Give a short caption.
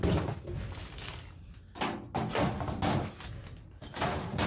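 Cardboard packaging being handled, with about half a dozen sharp thunks and knocks.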